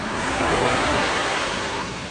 At the beach, Windy, Sound of the waves
Zoom H6+Rode NT4
Penghu County, Magong City, 201縣道, 23 October 2014